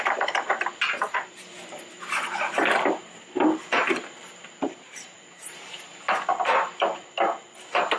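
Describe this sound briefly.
Hand tool clicking and scraping on the bolts and plastic parking/turn signal lamp housing of a 2004 Ford F-250 as the housing is unbolted and worked out of the front bumper.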